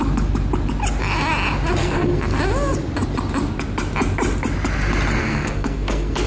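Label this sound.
parrot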